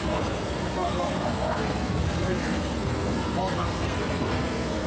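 Steady rush of water running through a log flume ride, with a low fluctuating rumble and distant voices of people over it.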